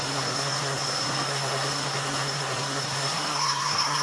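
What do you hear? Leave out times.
TS-21 turbostarter, a small gas turbine run as a jet engine, running continuously.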